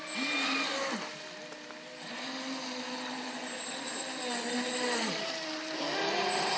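Several brushless RC racing boats running fast on the water: their electric motors whine, overlapping and gliding up and down in pitch as the throttle changes, over a steady hiss of spray from the hulls.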